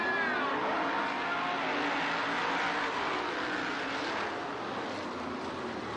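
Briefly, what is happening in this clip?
Winged dirt-track sprint cars racing, their V8 engines running hard together.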